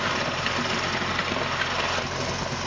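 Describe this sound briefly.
Garden tractor engine running steadily under load while it pushes snow with a front plow blade.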